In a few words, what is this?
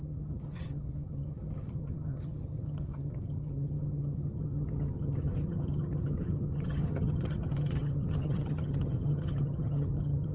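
van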